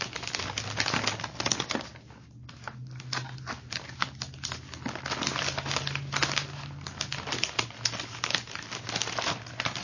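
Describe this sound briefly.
Wrapping paper crinkling and rustling as a present is wrapped by hand.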